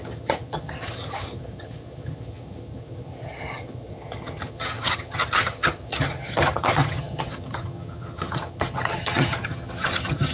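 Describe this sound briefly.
A plastic DVD case and its paper insert booklet being handled: paper rustling and crinkling as pages are turned, with sharp clicks and snaps from the case.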